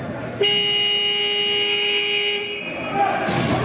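Indoor arena horn sounding one steady note for about two seconds, starting just over half a second in, over the voices of players and spectators in the rink.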